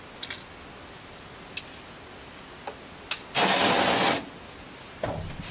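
Light clicks and then a brief, louder scratchy rustle about two-thirds of the way in: a plastic gallon jug of motor oil being handled at its cap.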